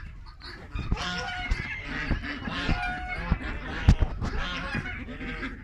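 Domestic geese honking, many short calls one after another, with a sharp knock about four seconds in.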